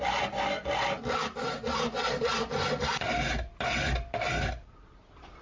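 Hand file rasping along the edge of an aluminium tread plate clamped in a bench vise, in steady back-and-forth strokes about two a second, stopping about four and a half seconds in.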